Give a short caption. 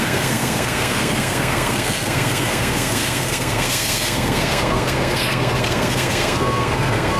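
Fire engine running steadily under a hissing hose stream.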